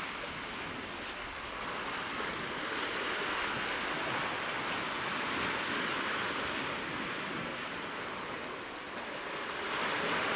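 Sea surf washing against a rocky shore: a steady rush of water that swells and eases slowly, with some wind on the microphone.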